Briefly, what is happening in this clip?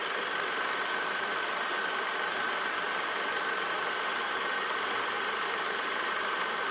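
8mm film projector running: a steady mechanical whirr and clatter with a constant high whine.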